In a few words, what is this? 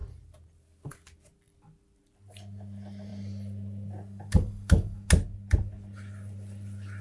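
potter's wheel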